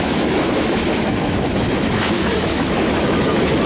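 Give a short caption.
Freight train of tank cars rolling past close by: steady rumble of steel wheels on rail, with wheel clicks over the rail joints.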